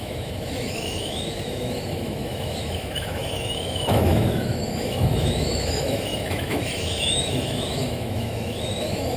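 Electric RC race cars running laps on a carpet track: several motor whines sliding up and down in pitch as the throttles open and close, over a low rumble. About three and a half seconds in, a sharp knock that echoes in the hall, the loudest moment.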